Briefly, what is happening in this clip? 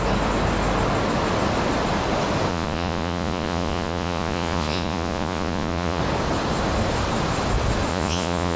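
Outdoor evening ambience.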